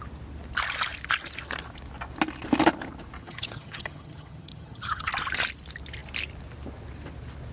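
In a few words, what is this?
water splashing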